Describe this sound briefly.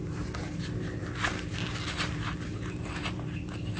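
Leather-gloved hands handling a ribbed metal gas-mask filter canister: soft intermittent rubbing and scraping, with a few small sharp clicks, over a faint steady hum.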